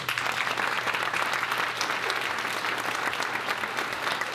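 Audience applause that breaks out all at once and carries on steadily: many hands clapping.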